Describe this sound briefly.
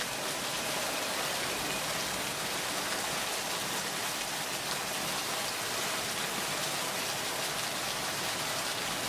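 Heavy rain pouring steadily onto the ground, puddles and tree leaves.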